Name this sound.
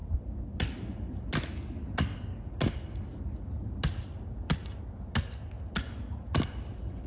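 wood chopping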